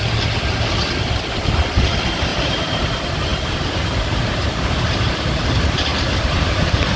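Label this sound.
wind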